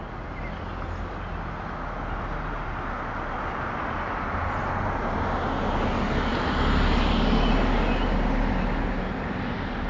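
A car passing on the street: engine and tyre noise swells, is loudest about six and a half to seven and a half seconds in, then fades away.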